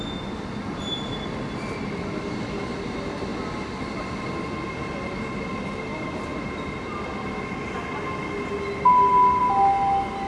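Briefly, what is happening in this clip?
A train moving through the station: a steady mix of electric whines over a rumble that slowly grows louder, with scattered clicks.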